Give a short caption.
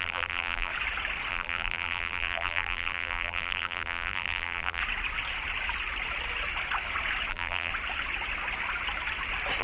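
Shallow stream trickling steadily over stones, a quiet continuous splashing, with a steady low hum underneath.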